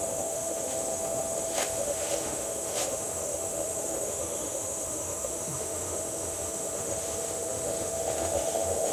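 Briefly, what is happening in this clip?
Rainforest insect chorus: a steady high-pitched buzz with a steady lower tone beneath it, plus a few sharp cracks of footsteps on twigs and leaf litter.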